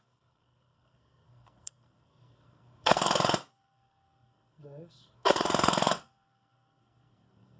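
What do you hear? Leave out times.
Airsoft M4 electric gun (AEG) with Amoeba 13:1 gears, a short-stroked four-tooth piston and a ZCI 22TPA motor firing on full auto.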